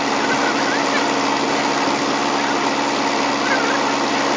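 Crane truck's engine idling steadily with a constant hum. A few faint bird chirps come through about a second in and again near four seconds.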